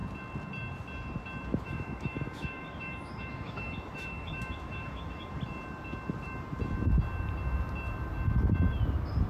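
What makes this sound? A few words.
train warning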